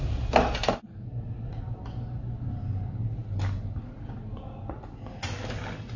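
Hands handling a laptop on a desk: a sharp knock just over half a second in, then the noise drops suddenly to a low hum with a couple of brief brushing taps.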